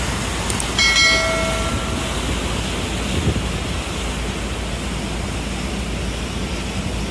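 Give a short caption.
Steady rush of an oil tanker's propeller wake churning astern at full speed, with wind on the microphone and a low rumble underneath.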